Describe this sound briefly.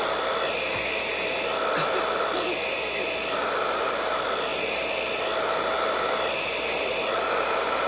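Handheld hair dryer running continuously: a loud rush of air with a steady whine.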